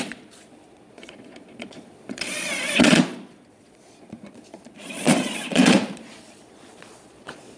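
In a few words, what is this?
cordless driver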